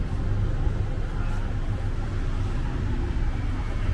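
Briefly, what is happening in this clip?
Motor traffic passing close by on a street.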